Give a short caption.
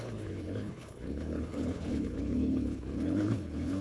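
Dirt bike engine revving up and down as the rider opens and closes the throttle.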